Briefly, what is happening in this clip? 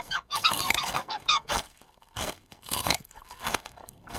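Grey squirrel squeaking and chattering: short high chirps and clicks in quick runs.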